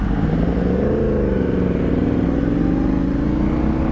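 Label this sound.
motorcycle engine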